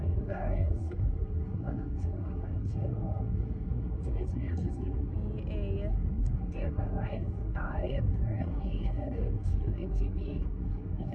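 A woman talking inside a moving car, over steady low road and engine noise in the cabin.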